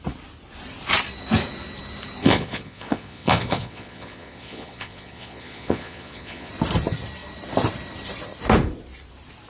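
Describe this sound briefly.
Small axe chopping firewood, with logs knocking as they are handled at the woodpile.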